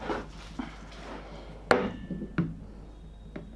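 Handling noises as a small plastic power adapter is fetched and handled: rustling, then a sharp knock on the wooden tabletop about one and a half seconds in, a second knock shortly after, and a faint click near the end.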